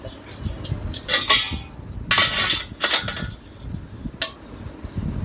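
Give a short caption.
A knife cutting and scraping through the thick, spiky rind of a raw jackfruit in several short strokes, with soft knocks underneath.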